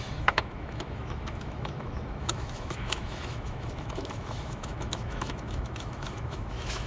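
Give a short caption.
Scattered light clicks and plastic knocks as a car's air box is pushed into place and its hose clamps are tightened with a screwdriver, over a steady low rumble.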